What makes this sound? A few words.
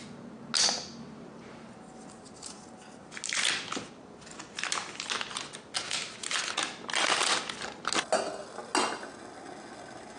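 chocolate pieces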